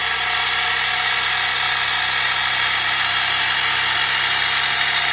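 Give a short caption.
Jensen #65 toy live steam engine running steadily under steam from its electrically heated boiler, turned up to 110 volts.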